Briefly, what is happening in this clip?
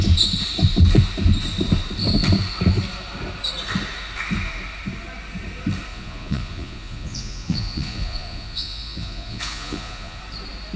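Basketball bouncing on a hardwood court, mixed with players' footfalls.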